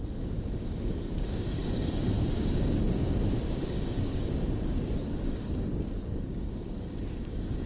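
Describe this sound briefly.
Wind rushing and buffeting across the microphone of a pole-mounted action camera during a tandem paraglider flight.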